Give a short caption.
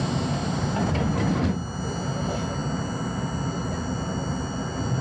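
R42 subway car standing at an elevated station, giving a steady hum with a few high, steady whining tones.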